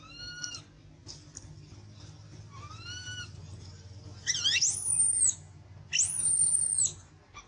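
Infant long-tailed macaque crying: two short rising-and-falling whimpers, then two long, high-pitched screams about four and a half and six seconds in, the loudest part.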